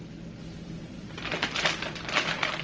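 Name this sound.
plastic bag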